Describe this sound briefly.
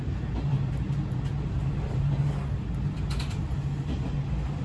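Diesel railcar running along the line: a steady engine drone over the low rumble of wheels on rail, with a few faint clicks from the track.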